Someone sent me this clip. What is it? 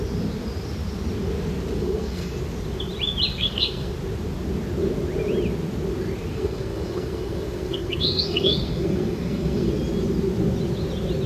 Soundscapes > Other
Morning ambience with birds, insects, gentle wind and plane. Recorded with iPhone 14 internal microphone in Sailung, Dolkha, Nepal.